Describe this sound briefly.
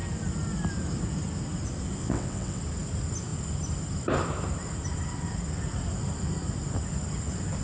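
Evening insect chorus: a steady high-pitched drone over a low rumble.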